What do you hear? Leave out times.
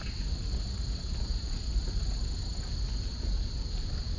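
Steady chorus of insects in the trees and grass, a continuous high-pitched drone held at one pitch, over a constant low rumble.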